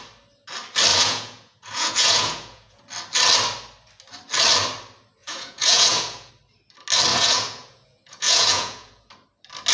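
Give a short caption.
A triangular file rasping across the teeth of a dull handsaw to sharpen it.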